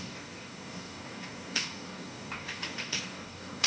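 Chalk tapping against a blackboard while writing: a single sharp tap a little under two seconds in, a quick run of about six taps around three seconds in, and a few more near the end.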